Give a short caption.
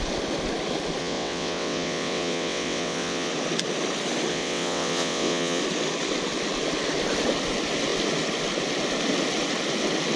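Shallow creek water rushing steadily over a low rock ledge, with two faint clicks along the way.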